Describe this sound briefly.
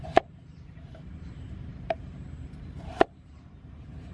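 Large kitchen knife cutting through a peeled potato onto a wooden chopping block.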